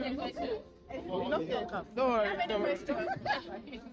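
A group of people talking and exclaiming over one another, with one loud voice rising and falling in pitch about halfway through.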